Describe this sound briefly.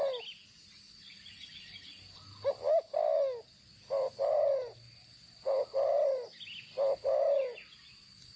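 Spotted dove cooing.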